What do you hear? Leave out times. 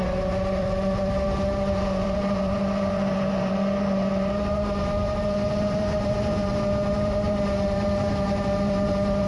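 The motors and propellers of an iFlight Chimera 7 FPV quadcopter whine steadily in flight, picked up by its onboard GoPro along with wind rush.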